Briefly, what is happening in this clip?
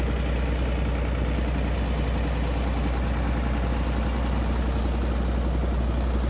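A pump engine running steadily at an even speed while it draws water out of the pond through a large pipe.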